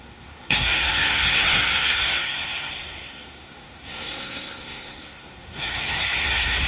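A woman breathing audibly through a held forward-folding yoga pose: three long, airy breaths. The first starts suddenly about half a second in and fades slowly, a shorter one comes near the middle, and a third begins near the end.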